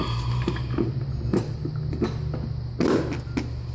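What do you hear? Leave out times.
Metal parts of a Hydra-Matic transmission clinking and knocking as they are fitted by hand: the torus is slid onto its shaft and its centre nut is started. Scattered sharp knocks.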